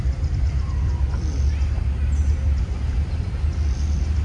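Outdoor forest ambience: a steady low rumble, with faint high chirps coming back every second or two.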